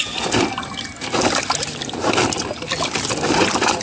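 Silver carp thrashing in shallow water inside a fishing net, making irregular splashes and dribbling, trickling water.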